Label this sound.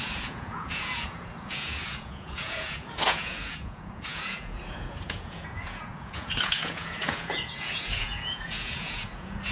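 spray can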